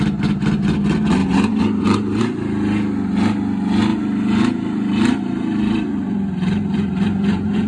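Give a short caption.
1972 GMC Astro cab-over truck's V8 diesel engine running just after being started on a booster box, revved up and down with rough, sharp knocks.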